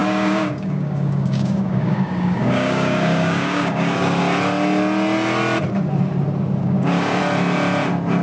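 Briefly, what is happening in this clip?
Ford Shelby GT500's V8 engine pulling hard through the gears.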